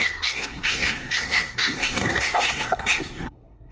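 Small dog barking and yapping in a quick run of sharp, high barks, about three a second, which stops suddenly about three and a half seconds in.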